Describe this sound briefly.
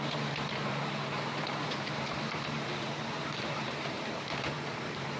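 A 7¼ inch gauge miniature railway train running along its track: the locomotive gives a steady low hum, under irregular clicks and knocks of the wheels over rail joints and points.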